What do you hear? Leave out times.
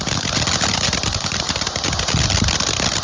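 Powerhouse Fireworks "Sapphire Showers" ground fountain burning.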